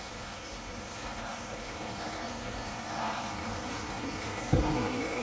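Wheelbarrow edge curling machine running with a steady hum while its rollers curl the metal rim of a wheelbarrow tray. A sharp clunk about four and a half seconds in, after which the hum becomes louder and changes pitch.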